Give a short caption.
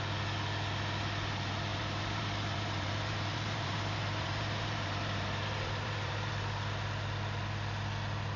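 International Harvester 1566's turbocharged DT-436 six-cylinder diesel running steadily under load while pulling a disk harrow through plowed ground.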